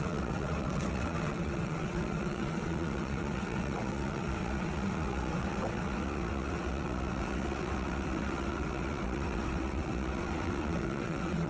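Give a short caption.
Steady loud rushing rumble of a crawfish boil rig: the propane burner under a large pot of water at a rolling boil, with a long paddle stirring.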